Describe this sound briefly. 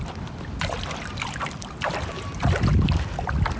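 Hooked bass splashing and thrashing at the water's surface as it is reeled toward the bank, in a few sharp splashes.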